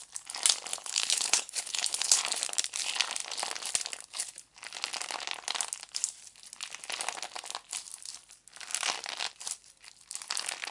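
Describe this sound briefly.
Clear-base slime with small heart-shaped add-ins being squeezed, folded and stretched by hand. It gives crackly, crinkling pops in repeated bursts, one with each squeeze, with short pauses between.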